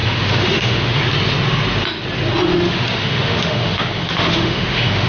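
Oil sizzling in the wells of a cast-iron kuzhi paniyaram pan on a gas flame, with a metal spoon clicking and scraping against the pan now and then as the cooked paniyarams are scooped out.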